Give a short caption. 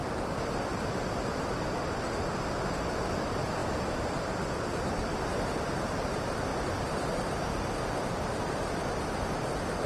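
Steady rush of propeller and airflow noise heard from a camera mounted on a radio-controlled model glider in flight, with a faint high, steady motor whine over it.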